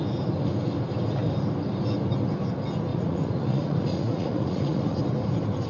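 Steady road and wind noise from a moving vehicle cruising along a city road, a constant low rumble without breaks.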